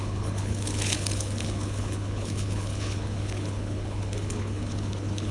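The crisp fried crust of a panada (filled fried bun) crackling as hands squeeze it and tear it open, the loudest crackle a little over half a second in. A steady low hum runs underneath.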